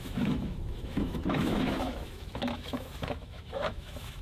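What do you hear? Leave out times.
A plywood sheet and a plastic dog-crate bottom being lifted and pulled off a metal gear cart.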